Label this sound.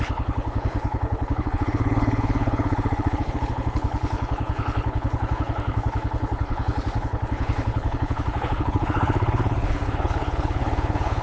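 motorcycle engine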